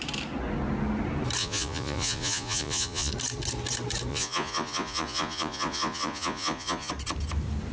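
A snap-off utility knife blade shaving wood from a pencil by hand, a quick, even run of short scraping strokes at about five a second. The strokes start about one and a half seconds in and stop shortly before the end.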